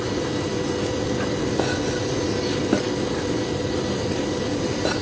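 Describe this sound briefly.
Steady background hum.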